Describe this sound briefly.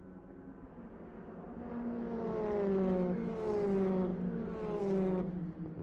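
TCR touring cars, turbocharged two-litre four-cylinder race cars, passing at speed one after another down the straight.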